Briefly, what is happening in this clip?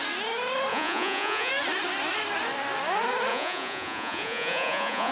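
Several 1:8-scale nitro off-road RC buggies racing, their small two-stroke glow engines revving up and dropping back over and over in overlapping high-pitched whines.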